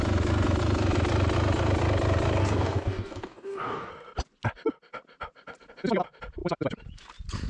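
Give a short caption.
Dirt bike engine running on the trail.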